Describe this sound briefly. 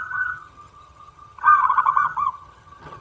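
Zebra dove (perkutut) singing.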